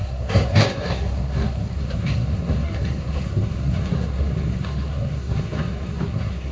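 Hitachi ZX110MF excavator running steadily, with a cluster of loud knocks about half a second in and lighter knocks and rattles through the rest.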